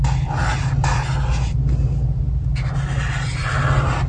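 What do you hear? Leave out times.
A felt-tip marker drawing on paper: faint scratchy strokes, broken by short pauses where the tip lifts off the page, over a low steady hum.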